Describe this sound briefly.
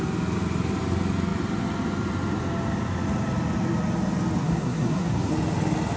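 Level-crossing warning signal sounding a steady, evenly pulsing tone as a diesel-hauled passenger train approaches, its engine rumble growing steadily louder.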